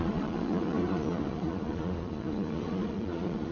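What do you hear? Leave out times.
PE pipe extrusion line running, with its pipe coiler winding black polyethylene pipe onto the reel: a steady machine hum and rumble.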